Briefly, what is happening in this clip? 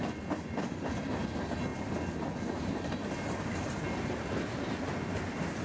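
Freight cars of a Norfolk Southern train rolling past close by: a steady, loud rumble of steel wheels on rail, with a clickety-clack as the wheels cross rail joints.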